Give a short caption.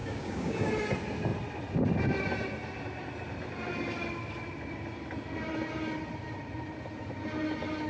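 Stadler FLIRT (ER160) electric multiple unit rolling into the station close by and slowing, its electric traction drive whining in several tones that slide slowly down in pitch over the rumble of the wheels.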